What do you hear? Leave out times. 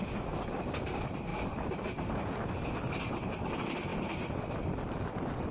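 Passenger train running on the rails, heard from an open door of a coach. A steady rumble from the wheels is broken by irregular clicks at the rail joints, with a thin high tone over it.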